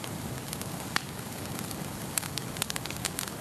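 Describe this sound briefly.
Fire crackling.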